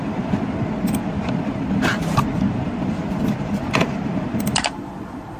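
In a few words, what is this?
background noise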